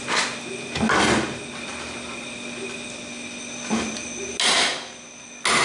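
Click-type torque wrench pulled on a Dana 60 pinion yoke nut, the yoke held by a pipe wrench: about five sharp metallic clacks, the loudest a little over half a second in. The two near the end, about a second apart, are the wrench clicking off at its 250 ft-lb setting.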